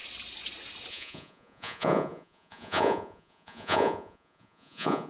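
Tap water running briefly, then a knife chopping through a peeled bamboo shoot onto a cutting board: four even chops about a second apart.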